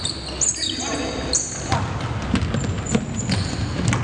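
Basketball being dribbled on a hardwood gym floor, with short high sneaker squeaks and indistinct players' voices.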